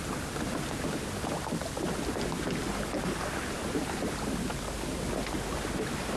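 Shore sound of small waves washing on a stony beach, with a scatter of small irregular clicks and knocks of stones.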